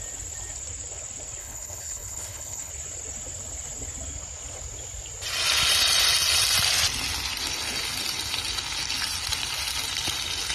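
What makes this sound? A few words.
frying pan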